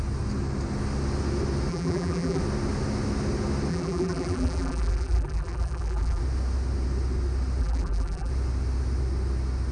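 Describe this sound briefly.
Piper PA-38 Tomahawk's four-cylinder Lycoming engine and propeller running in flight, a loud steady drone heard from inside the cockpit with airflow hiss, its pitch shifting slightly a few times.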